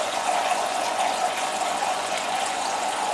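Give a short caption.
Chilled water from a radiator's return hose pouring and splashing into an ice-water tank.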